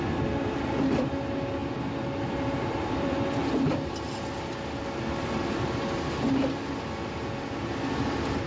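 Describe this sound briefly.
Truck mixer and trailer concrete pump running steadily as concrete pours down the chute into the pump hopper.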